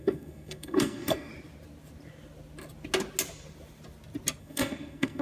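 Irregular hard-plastic clicks and knocks from a Bruder toy container truck being handled: a plastic crate of pebbles is set inside and the hinged container doors are swung shut and latched.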